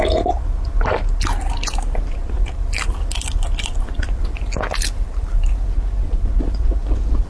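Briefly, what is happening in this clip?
A person chewing and biting a soft baked pastry close to the microphone, with many short wet mouth clicks and smacks. A steady low hum runs underneath.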